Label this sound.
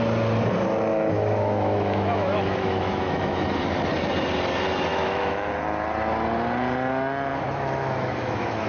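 car engine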